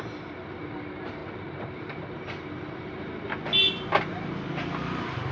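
Steady background traffic noise, with a short horn toot and a couple of sharp knocks about four seconds in.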